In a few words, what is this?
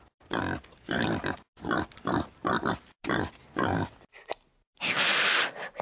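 pig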